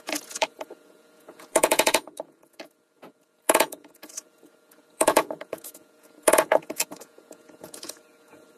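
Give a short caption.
Hammer blows on metal leatherworking tools on a bench.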